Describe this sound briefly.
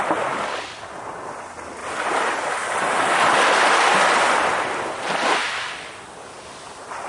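Ocean surf: waves breaking and washing up the shore.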